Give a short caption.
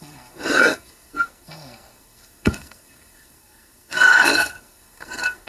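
Concrete blocks pulled out from under a jacked-up car and dropped onto pavement.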